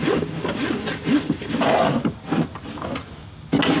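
Braided polyester rope rubbing and dragging on a wooden tabletop as rope ladder steps are handled and slid along it, with one sharp knock near the end.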